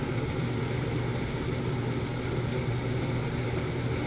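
Steady low hum with a faint hiss: room background noise with no distinct event.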